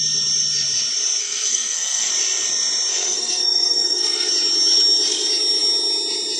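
Traxxas TRX-4 Sport RC crawler's electric motor and gearbox whirring steadily as the truck crawls over gravel, setting in about two seconds in. Insects chirp in a steady high tone throughout.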